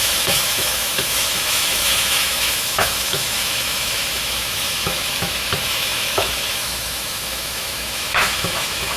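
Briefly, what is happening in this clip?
Ground beef and ground turkey browning with onions in a hot skillet, a steady sizzle.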